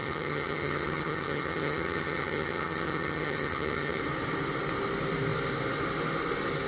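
Honda C70's small single-cylinder four-stroke engine running steadily at a cruising speed of about 50–60 km/h, with steady wind rush over the handlebars.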